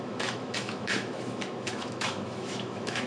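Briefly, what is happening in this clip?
A deck of tarot cards being shuffled by hand: an irregular run of soft clicks and taps as the cards slide and knock together, with a few sharper ones scattered through.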